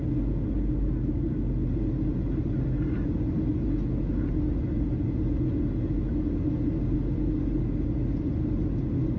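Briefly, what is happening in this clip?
Steady rumble inside the cabin of a Boeing 737-700 descending on approach: its CFM56-7B engines and the airflow over the fuselage, with a faint high steady tone over the top.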